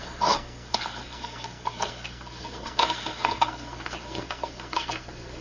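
Scattered light clicks and small knocks from a hobby drill press stand holding a Dremel as its carriage is handled and wiggled, over a faint low steady hum.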